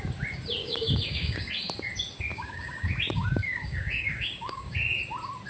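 Birdsong of many quick, stepped whistled notes overlapping, with a few sharp clicks and some low rustling near the start. A lure call is playing through a loudspeaker at a bird trap, and birds are answering.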